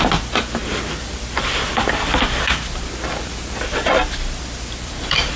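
Ashford rigid heddle loom worked by hand for plain weave: scattered light clicks, taps and short scrapes in small irregular clusters as the heddle is shifted and beaten and the weft is passed through the shed.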